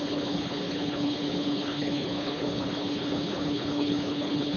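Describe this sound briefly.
TIG welding arc burning steadily along an exhaust seam, joining a canister inlet to a megaphone cone: an unbroken hiss with a steady buzzing hum.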